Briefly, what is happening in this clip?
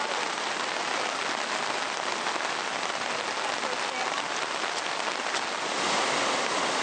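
Steady rain falling on trees and rocky ground.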